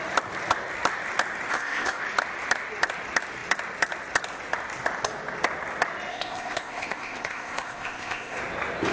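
Spectators clapping together in a steady rhythm, about three claps a second, over a background hubbub; the clapping stops near the end.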